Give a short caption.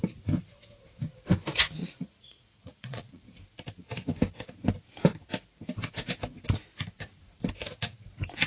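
Hands handling and working small hard parts and tools: irregular clicks, taps and knocks.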